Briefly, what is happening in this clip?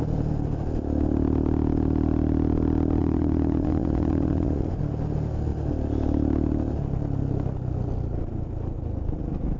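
Royal Enfield Himalayan's 411 cc single-cylinder engine running through a Red Rooster aftermarket exhaust with the dB killer removed, while riding.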